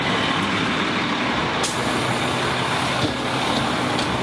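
Fire truck's diesel engine running steadily, with a short sharp click about two seconds in.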